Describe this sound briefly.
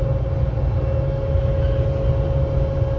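VDL DB250 double-decker bus on the move, heard from inside the passenger saloon.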